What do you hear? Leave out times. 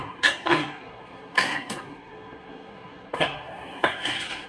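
Stainless steel bowls and dishes clinking and knocking against each other and the dishwasher's wire rack as they are lifted out by hand.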